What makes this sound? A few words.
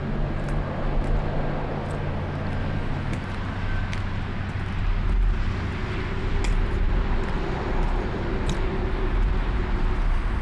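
footsteps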